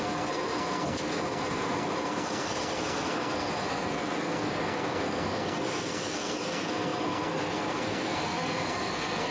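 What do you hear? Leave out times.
Sheet-metal roll forming line running: a steady mechanical hum with several steady tones from the motor and forming rollers as steel sheet is formed into double cap ridge profile.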